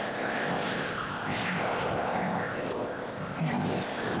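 Off-road 4x4 truck's engine revving hard, its pitch rising and falling several times as the driver works the throttle through rough ground.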